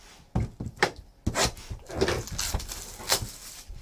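Trading cards and cardboard card boxes being handled on a desk: several sharp taps and knocks, with rustling of packaging in between.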